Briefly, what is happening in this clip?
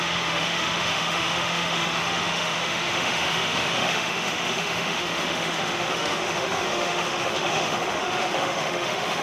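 John Deere 5310 tractor's three-cylinder diesel engine running steadily.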